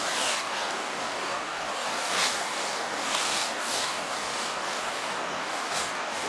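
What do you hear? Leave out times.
A plastic tarpaulin rustling and crackling in several short bursts as it is pulled and bunched up.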